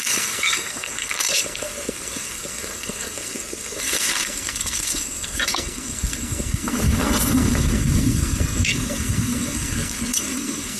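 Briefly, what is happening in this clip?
Beef and jjapaguri noodles sizzling on a hot griddle pan while being stir-fried, a steady frying hiss with sharp clicks of metal utensils against the pan scattered throughout.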